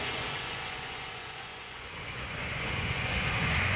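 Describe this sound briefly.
Jet truck's jet engine running with its afterburner lit.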